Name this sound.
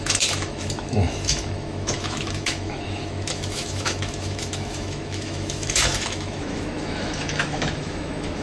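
kitchen utensils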